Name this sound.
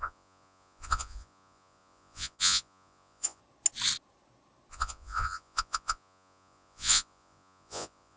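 electric grinder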